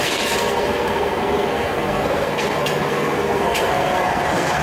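Steady hum of an engine idling, with a few faint clicks.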